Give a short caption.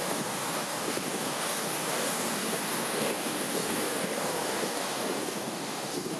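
Heavy storm-swell surf breaking and washing up a sandy beach and against rocks, a continuous rush of breaking waves.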